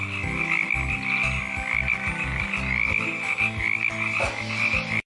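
Tree frogs calling: a continuous high-pitched trilling that swells in louder pulses roughly once a second, over a low steady hum, stopping abruptly near the end.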